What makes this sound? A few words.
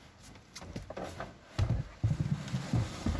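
cooler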